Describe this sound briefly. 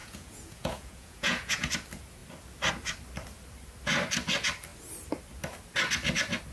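A coin scratching the coating off a lottery scratch-off ticket.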